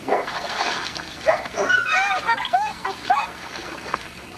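A small dog yipping and whining in a string of short, high, rising-and-falling cries, most of them between about one and a half and three and a half seconds in.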